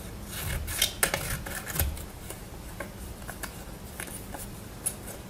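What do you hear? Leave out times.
Small scissors with steel blades and plastic handles snipping through a sheet of paper.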